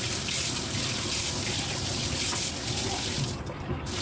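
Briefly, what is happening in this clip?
Water running from a kitchen tap into a stainless-steel sink, splashing over pork knuckle pieces rinsed by hand in a metal bowl.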